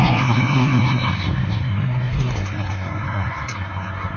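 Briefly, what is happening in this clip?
A motor vehicle passes.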